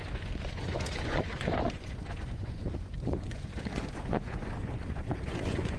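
Wind buffeting the microphone while a mountain bike rides a dirt trail: a steady low rumble, with scattered clicks and rattles from the bike.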